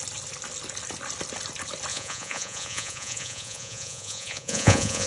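Kitchen tap running into a bowl while cut potatoes are washed by hand in it, with small knocks of the pieces against the bowl. About four and a half seconds in there is a sudden loud hit, after which the water runs louder.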